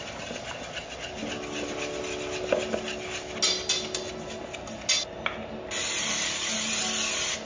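A wire whisk scraping and rubbing through a dry, crumbly almond-flour crust mix in a stainless steel bowl, with a few sharp knocks against the metal. About five and a half seconds in, an aerosol can of cooking spray hisses in one steady blast lasting under two seconds.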